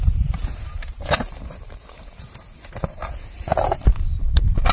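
Shovel digging into weedy soil: the blade crunches and chops through earth and roots in a few separate strikes, with one sharp strike about four seconds in, the loudest, followed by a quicker run of them near the end.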